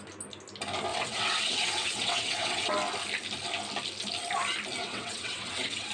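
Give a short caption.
Spices spluttering in hot mustard oil in a steel kadhai with small crackles.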